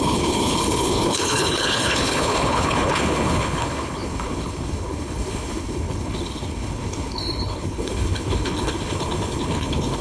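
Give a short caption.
Scratch-built 3.5-inch gauge live steam locomotive hissing steam as it runs on its first steam-up, its cylinders still cold.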